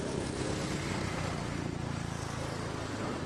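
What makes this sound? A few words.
engine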